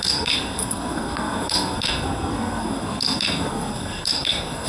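Dog-training clicker pressed and released four times, each time a crisp double click, marking the dog's behaviour on the cushion.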